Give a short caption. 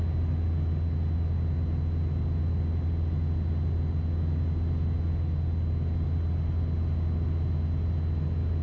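Light single-engine training aircraft's piston engine and propeller droning steadily in cruise, heard from inside the cockpit, with a thin steady high-pitched whine over the drone.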